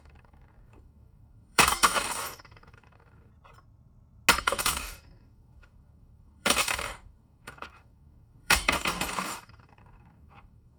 Sound effects > Objects / House appliances
FOODTware-Blue Snowball Microphone Spoon, Drop to Floor Nicholas Judy TDC
A spoon being dropped to the floor.